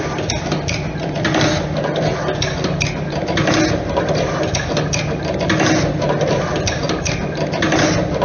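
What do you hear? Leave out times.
Automatic wire cutting, stripping and tin-soldering machine running through its cycle.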